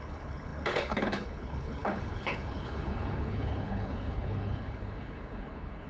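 Electric pottery wheel running with a low steady hum while a small thrown clay pot is being cut off the hump. A quick cluster of sharp clicks about half a second in and two more single clicks a second or so later, from the hands and tools at the wheel.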